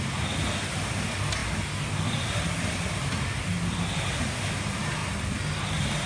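Air rowing machine rowed at a steady pace: the fan flywheel whooshes continuously, swelling with each drive, with a click about every two seconds, once per stroke.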